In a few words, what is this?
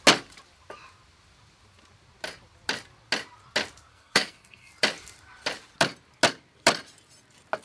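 fish scaler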